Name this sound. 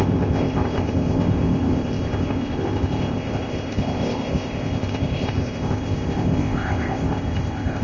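traffic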